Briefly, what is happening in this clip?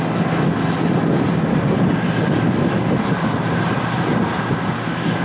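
John Deere combine harvester running while cutting wheat.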